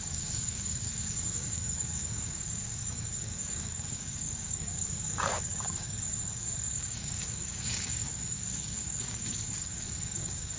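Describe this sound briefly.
Insects droning in one steady, high-pitched tone, over a low rumble, with a few faint short calls now and then.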